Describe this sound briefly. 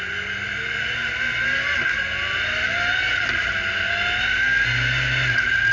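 Turbocharged race car engine heard from inside the car, pulling hard up through the gears with its pitch rising at each gear.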